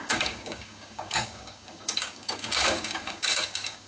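Irregular small clicks and scrapes of a 3D printer's spool holder bracket and its bolts being slid along the frame channel and tightened by hand.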